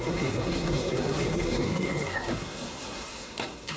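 Schindler elevator's sliding car doors closing: a loud running rumble along their track, with a faint steady whine, that fades out about two and a half seconds in. Two sharp clicks follow near the end as a car call button is pressed.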